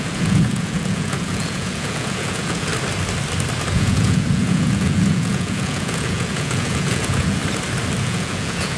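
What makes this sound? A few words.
rain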